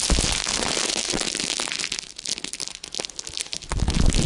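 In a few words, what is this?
plastic wrap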